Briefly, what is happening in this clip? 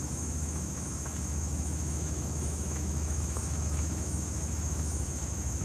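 Night insects, crickets among them, chirping steadily in a high, continuous drone.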